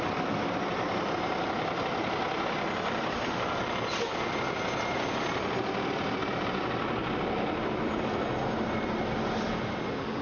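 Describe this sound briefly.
Refuse truck's diesel engine running as the truck moves slowly along the street.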